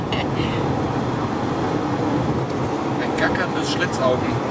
on the way to death valley, eskimo mit sonnenbrand
CA, USA